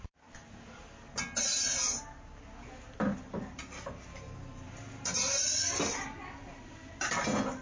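Metal cooking utensils scraping and clattering against a steel wok and a metal tray, in three bursts of under a second each with a few sharp clicks between them.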